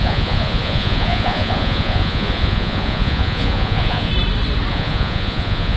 水萍塭公園, Tainan City - Old man and swing
in the Park, Old man chatting, Children play area, swing sound
18 February 2017, ~15:00